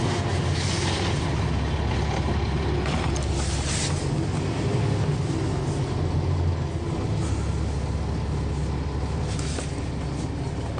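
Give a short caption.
Cummins ISL9 diesel engine of a NABI 40-SFW transit bus idling with a steady low rumble heard from behind the bus, slowly getting quieter.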